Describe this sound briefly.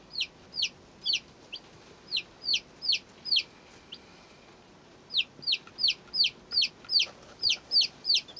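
Day-old Light Sussex chicks peeping.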